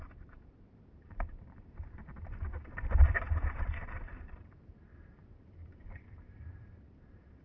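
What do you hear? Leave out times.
Mountain bike descending a rocky trail: tyres and frame rattling over the rocks.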